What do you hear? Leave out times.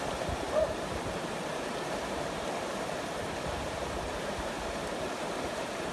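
Fast mountain creek rushing over rocks in a steady, even roar of water.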